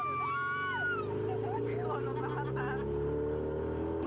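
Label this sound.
car engine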